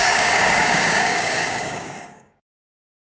Utahraptor Hiss
Made for a primitive war comic dub